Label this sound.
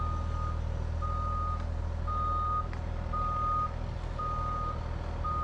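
backup alarm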